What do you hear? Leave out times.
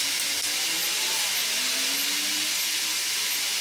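Stick (arc) welder striking short arcs on a steel-tube frame.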